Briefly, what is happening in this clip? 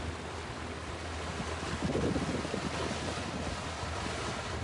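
Rush of water along a moving passenger boat's hull and wind on the microphone over a steady low engine hum.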